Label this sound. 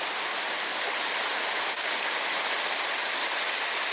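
waterfall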